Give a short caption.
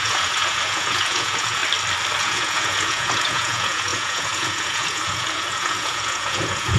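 Batter-coated anchovies deep-frying in hot oil: a loud, steady sizzle with fine crackles that slowly eases off as the frying settles.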